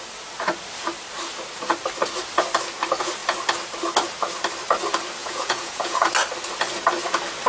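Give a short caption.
Small clicks and rustles of hands working on the wiring of an ultracapacitor bank.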